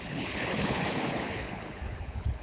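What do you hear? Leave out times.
Small sea waves washing onto a stony shore.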